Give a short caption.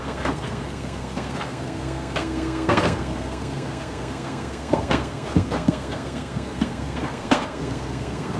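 Stones from a ditch being lifted and dropped onto a vehicle, giving irregular sharp knocks and clanks, about a dozen of them, over a steady low engine hum.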